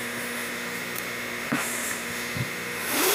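Steady low mains hum, a faint electrical drone. There is one small click about one and a half seconds in and a soft rustle near the end.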